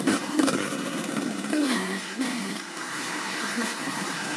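Dirt bike engine running and revving, its pitch climbing and dropping a couple of times about two seconds in before settling back to a steadier note.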